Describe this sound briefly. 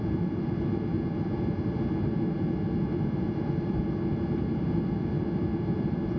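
Cabin noise of a Boeing 737-800's jet engines running at low, steady thrust while the airliner taxis: a steady rumble with a fixed whine on top, not yet spooling up for the takeoff roll.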